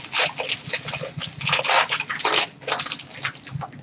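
2017-18 Upper Deck SP Game Used hockey card pack being torn open, its foil wrapper crinkling and ripping in irregular crackles, the loudest a little under two seconds in.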